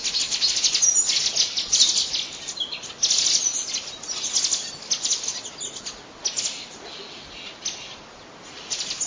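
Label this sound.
leafbird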